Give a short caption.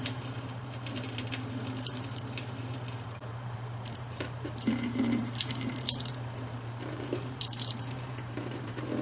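Water poured from a small glass jar in a thin stream onto a stainless steel sink, splashing and dripping near the drain in several short spells. A steady low hum runs underneath.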